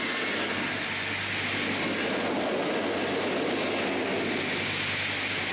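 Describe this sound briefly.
StrojCAD D9 double-bladed circular sawmill running through spruce.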